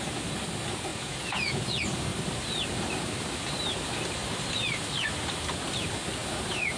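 Birds chirping faintly: about a dozen short, high chirps, each sliding downward in pitch, scattered irregularly through near-quiet.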